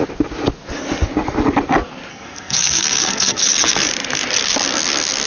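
Fishing reel's drag clicking, then buzzing continuously from about two and a half seconds in as a hooked lake sturgeon strips line off on a run. The buzz follows a few knocks and clicks from handling the rod.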